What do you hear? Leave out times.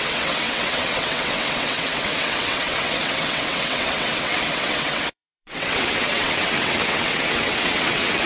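Steady, even rush of a small waterfall cascading over rocks into a pool.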